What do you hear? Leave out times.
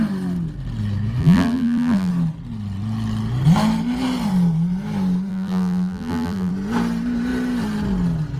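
Lamborghini Aventador SVJ's naturally aspirated V12 with an aftermarket Ryft exhaust, idling and revved again and again in short throttle blips. There are a dozen or so revs, each rising and falling quickly back to idle, loud throughout.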